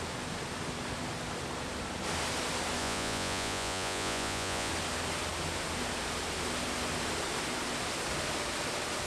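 Waterfall and stream rushing over rocks as a steady, dense wash of water noise that grows louder and brighter about two seconds in.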